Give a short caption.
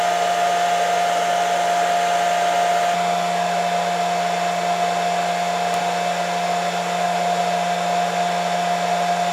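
Handheld electric hair dryer running steadily.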